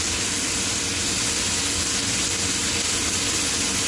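Yellowtail (hamachi) fillets sizzling steadily in a little olive oil in a frying pan over medium heat.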